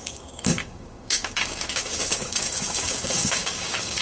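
Champagne bottle uncorked: one sharp cork pop early on, followed by a few seconds of crackling fizz.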